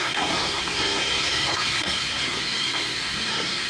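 Onion-tomato masala with freshly added cumin paste sizzling in a metal kadhai while a metal spoon stirs it, the spoon knocking and scraping against the pan a few times.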